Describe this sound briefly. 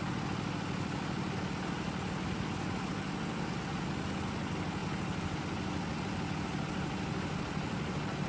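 Band sawmill running steadily, its engine and blade sawing through a teak log in a dense, loud mechanical noise.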